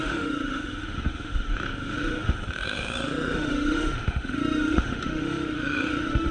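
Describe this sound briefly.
Dirt bike engine running under way, its revs rising and falling as the bike rides over rough, uneven ground.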